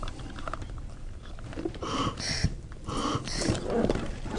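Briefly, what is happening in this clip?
Plastic wrappers of IV supplies crinkling as they are unpacked.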